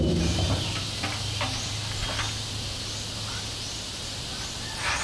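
Hollow boom of an empty steel oil drum being tipped over, loud at first and ringing away over about a second. Then quiet, with a few faint bird chirps over a low steady hum.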